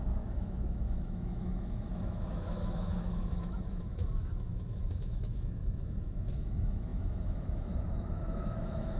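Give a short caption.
Loud low rumble of a moving car heard from inside the cabin on a phone microphone.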